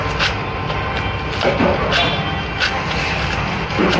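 Knife chopping finely cut spinach leaves on a wooden board: about six sharp, unevenly spaced knocks of the blade against the wood.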